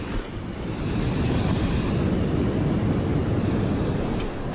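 Ocean surf breaking and washing up the shore close by, swelling about a second in, with wind buffeting the microphone.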